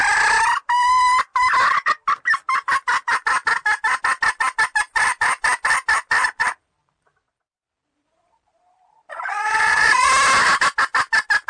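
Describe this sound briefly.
Junglefowl hen calling, from a lure-call recording.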